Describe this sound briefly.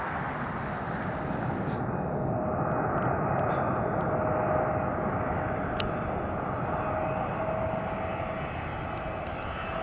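Jet engines of a Boeing 777-300ER on final approach: a steady rumbling rush with a faint whine held on one pitch.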